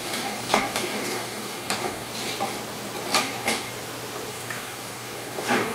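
Pringles crisps clicking and rustling as a hand reaches into the cardboard tube and draws one out: a handful of faint, separate clicks, with a louder crackle near the end.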